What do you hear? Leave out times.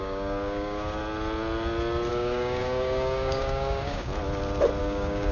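Yamaha F1ZR's two-stroke single-cylinder engine pulling hard under a rider and pillion passenger.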